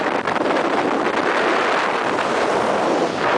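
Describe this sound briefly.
Motorboat under way across choppy water: wind buffeting the microphone over the steady rush of the hull through the waves.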